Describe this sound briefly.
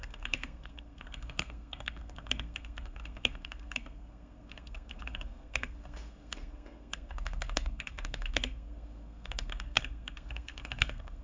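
Fast typing on a Fantech MAXFIT61 60% mechanical keyboard with Outemu Red linear switches and stock keycaps.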